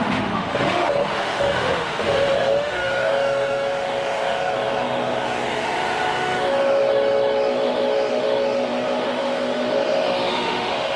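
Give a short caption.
Gas-powered leaf blower's small engine running at speed.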